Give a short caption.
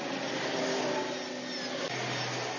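Power tool working wood, its motor whine shifting in pitch as the load changes.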